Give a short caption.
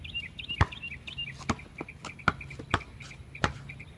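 A basketball bouncing on an outdoor concrete court as it is dribbled.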